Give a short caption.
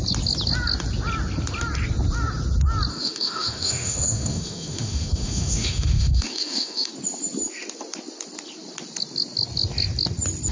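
Outdoor ambience.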